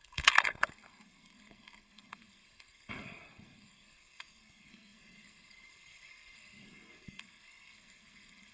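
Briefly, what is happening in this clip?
Muffled underwater sound through a camera's waterproof housing during a breath-hold dive.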